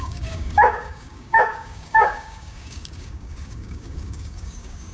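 Giant Schnauzer puppy barking: three short, high barks about two-thirds of a second apart, starting about a second in.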